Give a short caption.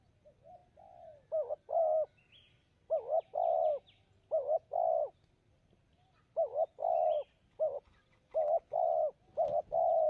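Spotted dove cooing: a few scattered coos.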